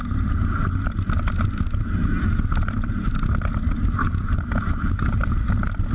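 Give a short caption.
Wind buffeting the microphone of a mountain bike camera speeding down a dirt trail, a heavy steady rumble with the tyres and bike rattling over the ground and many small knocks and clicks.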